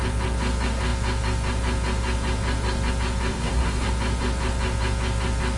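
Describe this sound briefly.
Steady low hum with a few faint held tones and a light hiss: electrical and room noise picked up by the camera's microphone.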